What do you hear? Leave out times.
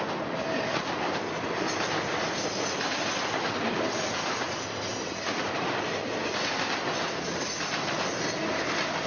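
Intermodal freight train rolling past at speed: a steady rush and rattle of steel wheels on rail from double-stack container well cars and trailer-carrying flatcars, with thin high wheel squeal at times.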